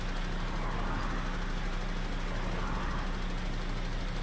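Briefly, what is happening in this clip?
MAN truck's diesel engine running with a steady low drone.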